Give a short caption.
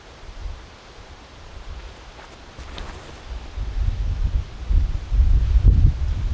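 Wind on the microphone.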